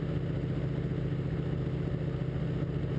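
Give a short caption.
North American Harvard II's Pratt & Whitney R-1340 Wasp radial engine and propeller running steadily in flight at an unchanging pitch, heard from inside the cockpit with a steady rush of air.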